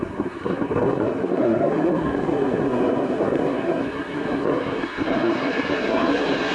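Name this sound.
jet airliner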